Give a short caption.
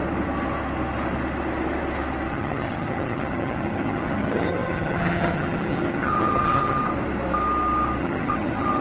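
Front-loader garbage truck's diesel engine running steadily.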